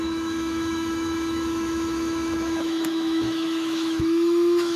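Evolution 18 V cordless wet/dry vacuum's DC motor running with a steady whine. A few light knocks come from the plastic hose being handled and fitted, and about four seconds in the pitch goes briefly a little higher and louder.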